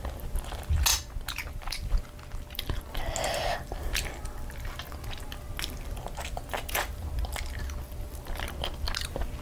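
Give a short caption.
Close-miked mouth sounds of a person eating curried meat and rice by hand: wet chewing and lip smacking with many sharp clicks, a few of them much louder than the rest.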